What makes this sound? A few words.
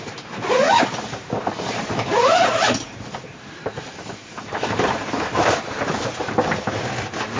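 zipper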